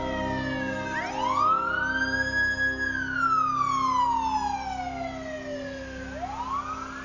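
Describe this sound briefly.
Fire apparatus sirens wailing, rising and falling in long sweeps.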